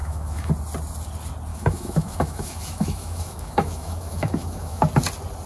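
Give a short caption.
Small goat kids' hooves tapping and scrabbling on a plastic tub and an upturned plastic bucket: irregular sharp taps, some in quick clusters, over a steady low hum.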